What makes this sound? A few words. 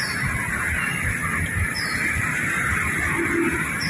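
bird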